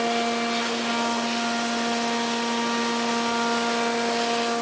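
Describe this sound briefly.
CNC nested-based router cutting sheet stock: a steady high-speed spindle whine over the noise of the bit cutting.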